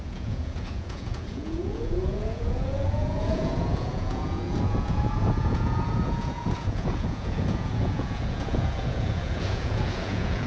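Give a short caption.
Electric tram's traction motor whining as it drives.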